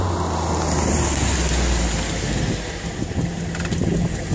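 2000 Lincoln LS 3.9L V8 running through Flowmaster 40-series mufflers with the resonators replaced by straight pipe, a low steady exhaust drone at low revs. A rushing noise lies over it throughout.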